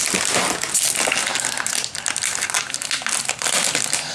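Foil trading-card pack wrappers crinkling and crackling as they are handled, in quick irregular rustles, loudest right at the start.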